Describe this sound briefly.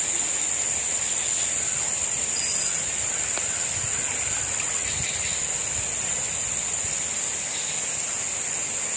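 Insects droning steadily with one high, unbroken note.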